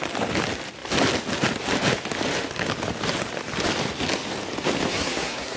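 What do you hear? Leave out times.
Dry fallen leaves being shaken and poured out of a paper yard-waste bag, the paper crinkling and the leaves rustling and crackling.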